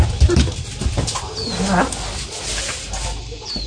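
A few soft knocks and rustles near the start as hands move plastic bags inside a styrofoam box, with two faint, brief high chirps later on.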